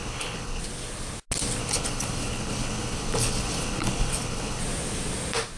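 Trading cards being handled and laid down on a playmat: a few light taps and clicks, then a sharper click about five and a half seconds in. The sound drops out completely for an instant about one and a half seconds in, where the recording cuts.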